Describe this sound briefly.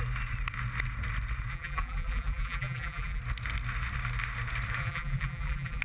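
Suzuki Swift rally car's engine running hard at speed, heard from inside the cabin, together with a steady hiss of tyres and spray on a wet road.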